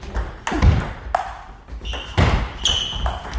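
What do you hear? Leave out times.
Table tennis ball clicking off the bats and the table in a fast rally, many sharp ticks in quick, uneven succession.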